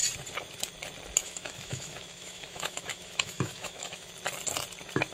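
Silicone spatula stirring a thick, frothy milk mixture in a metal pot, with irregular light taps, clicks and short scrapes against the pot.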